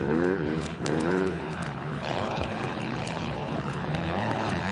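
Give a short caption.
Several motocross bike engines racing on a dirt track, their pitch rising and falling as the riders work the throttle through corners and over jumps.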